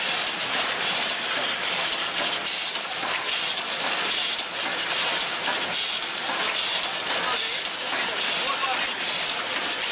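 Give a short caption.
Automatic blister packing and cartoning line running, a steady dense clatter of machinery with many small clicks.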